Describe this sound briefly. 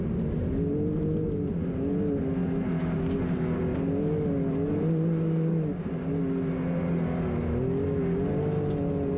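Can-Am Maverick XRC 1000 side-by-side's Rotax V-twin engine running under constantly changing throttle, its pitch rising and falling again and again over a low rumble.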